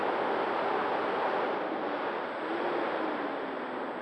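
Onboard audio of a radio-controlled P-51D Mustang in flight: a steady rush of propeller and motor noise mixed with wind over the camera's microphone. It eases slightly in the second half.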